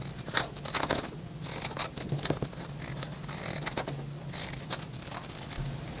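Scissors cutting through brown paper in a run of short, irregular snips.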